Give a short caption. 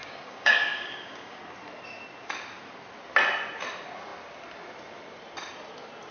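Spiked shoes clacking on a wet, freshly rolled floor coating.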